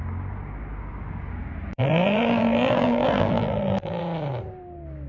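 Car engines from a run of short clips of show cars driving out. First comes a steady low engine hum. About two seconds in, a loud engine revs up in pitch and holds as a car accelerates away. Near the end the engine note falls away.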